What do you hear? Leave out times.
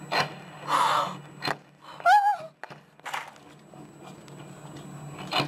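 A rocket artillery strike on a town: a string of sharp explosions at irregular intervals, heard from inside a building.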